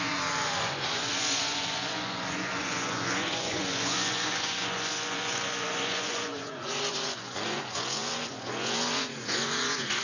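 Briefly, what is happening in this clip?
Mud racing pickup's diesel engine at wide-open throttle: the revs climb on the launch and hold high.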